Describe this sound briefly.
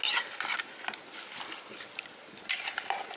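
Metal ladle stirring chunks of white yam in a metal cooking pot.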